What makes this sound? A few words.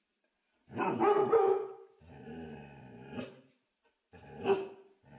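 dog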